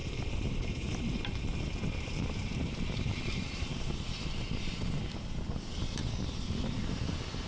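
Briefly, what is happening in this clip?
Wood fire of split logs burning in a fire pit: a steady hiss and crackle.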